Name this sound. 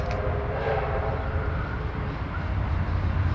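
steam whistle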